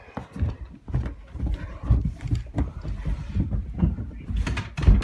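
Handling noise: a phone's microphone rubbing and bumping against a golden cocker spaniel's long fur, giving irregular rustling with scattered knocks that grow louder and busier in the second half.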